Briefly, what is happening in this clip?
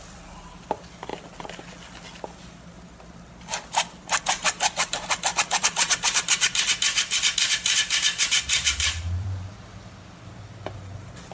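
Stainless steel hand-held flour sifter clicking rapidly as it is worked, sifting wheat flour. Three runs of quick, even clicks with short pauses between them, and a few single taps in the pauses.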